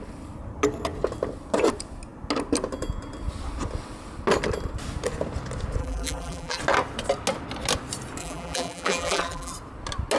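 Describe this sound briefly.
Camp cookware and utensils being handled: irregular clinks, knocks and taps, with a few short hissing rushes.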